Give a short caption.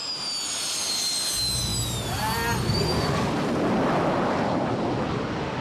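A TA-4 Skyhawk jet flying past.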